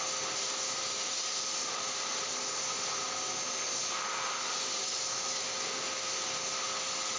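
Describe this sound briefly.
Pet grooming dryer running steadily: a loud hiss of blown air over a motor whine.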